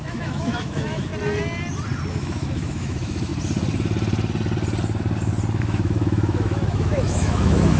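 A motor vehicle engine running with a steady low drone that grows louder from about three seconds in, as if approaching. A few faint voices are heard in the first two seconds.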